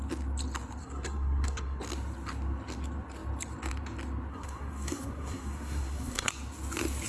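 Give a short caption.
Frozen ice being bitten and chewed close to the microphone: repeated sharp crunches and cracks, irregular and continuous, over a steady low hum.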